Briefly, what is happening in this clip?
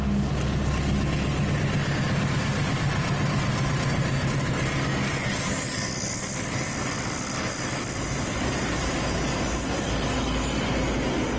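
Container freight train of flat wagons rolling past at close range, a steady rail noise throughout.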